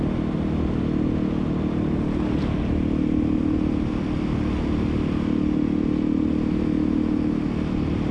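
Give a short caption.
Yamaha WR250R's single-cylinder four-stroke engine running steadily under way, recorded on board the moving bike.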